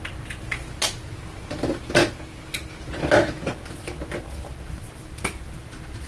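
A few small clicks and knocks from markers and paper being handled on a wooden tabletop. The two loudest come about two and three and a half seconds in.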